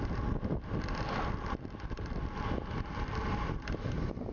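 Loud wind buffeting the microphone of a road bike coasting fast downhill, with rumble and knocks from the tyres on a bumpy road surface.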